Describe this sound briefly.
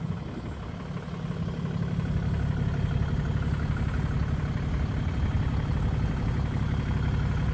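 Cummins 6.7-litre inline-six turbo diesel of a Ram 5500 tow truck idling steadily with a low, even hum.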